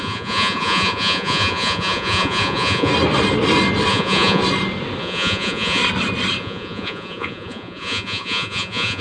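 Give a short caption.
Sandpaper for metal rubbed back and forth by hand over the wet, rust-crusted inner surface of a steel wheel rim, in quick scraping strokes that sand off the deposits so the rim is smooth enough to seal a tubeless tyre.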